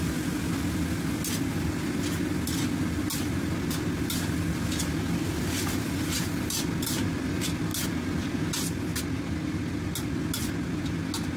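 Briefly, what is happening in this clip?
Metal spatula scraping and clinking against a stainless-steel wok as rice vermicelli is stir-fried, over a steady low hum. The clinks come in two busy spells, with a quieter stretch in between.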